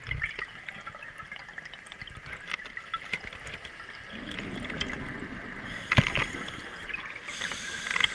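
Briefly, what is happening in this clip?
Scuba diver breathing through a regulator underwater: slow hissing inhalations and four bubbling bursts of exhaled air, with scattered sharp clicks throughout.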